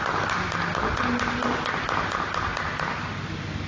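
Hands clapping in a steady rhythm of about four claps a second, fading and stopping about three seconds in.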